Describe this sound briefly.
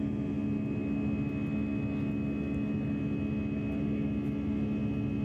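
Airliner jet engines heard from inside the cabin during the climb after takeoff.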